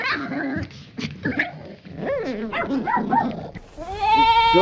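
A dog gives a run of short barks and yips. About three and a half seconds in, a goat bleats once, long and loud.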